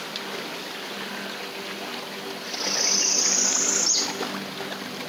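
Swollen, muddy creek in flood, running with a faint steady rush. About three seconds in, a high buzzing trill sounds for roughly a second and a half, the loudest thing here.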